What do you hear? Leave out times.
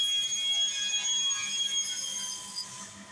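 Grinding disc of a saw-sharpening machine running against the teeth of a circular panel-saw blade, a shrill, high-pitched grinding whine.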